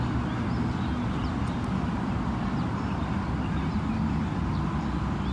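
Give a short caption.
Steady outdoor background noise, low and even, with faint hoofbeats of horses moving on grass and scattered faint high chirps.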